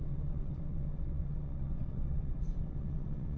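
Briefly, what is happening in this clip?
Electric train running steadily along the track, heard from inside the driver's cab: a constant low rumble with a few faint, steady high tones.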